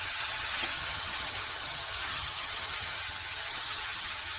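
Potatoes and hot oil sizzling in a frying pan with a steady, loud hiss. The sizzle comes from tamarind water just added to the oil, and a spatula stirs the pan.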